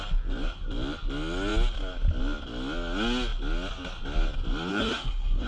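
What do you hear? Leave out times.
Dirt bike engine revving up and down again and again as it rides through sand whoops, heard close up from a helmet-mounted camera.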